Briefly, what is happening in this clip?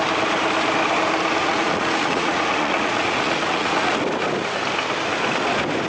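Boat engines running steadily under a constant rushing noise.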